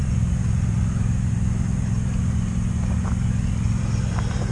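A motor vehicle engine running steadily, a low even hum with no change in speed.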